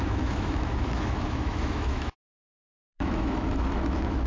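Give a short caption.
Freight train rolling past: a steady low rumble with the rattle of the cars on the rails.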